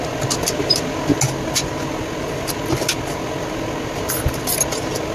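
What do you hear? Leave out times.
Scattered light metallic clicks and clinks from gloved hands handling an aluminium intercooler and the things around it on the welding bench, over a steady low hum.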